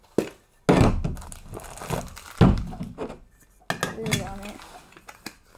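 Hands prying open a metal Funko Soda can from its bottom and unwrapping the crinkly packaging of the figure inside: a click, crinkling rustles, and one sharp thunk about two seconds in, the loudest sound.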